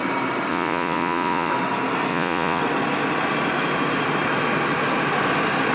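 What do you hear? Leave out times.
Motor grader's diesel engine running steadily.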